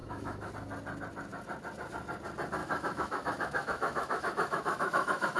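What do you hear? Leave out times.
Piko BR 24 G-scale model steam locomotive running under radio control, its MyLocosound sound card playing a steady, fast steam chuff through the loco's speaker.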